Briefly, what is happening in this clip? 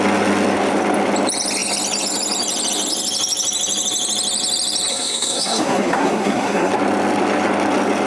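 Bench drill press running steadily while its bit drills a tang hole into a wooden knife-handle block.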